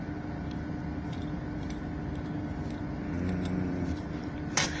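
Steady background hum with a constant low tone. Over it, metal pump seal parts click lightly as they are handled against a steel workbench, with one sharper metallic clink near the end.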